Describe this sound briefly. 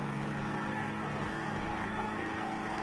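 Banger-racing Ford Transit van's engine running hard at high, fairly steady revs, its pitch drifting slightly as the throttle changes.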